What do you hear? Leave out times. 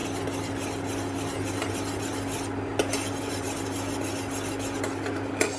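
Metal spoon stirring and scraping in a stainless steel saucepan of soy-and-chili sauce as it comes to a boil, with two sharper clinks of the spoon on the pot, over a steady hum.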